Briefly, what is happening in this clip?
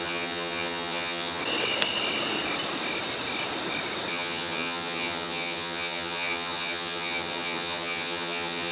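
Late-summer chorus of crickets and other insects.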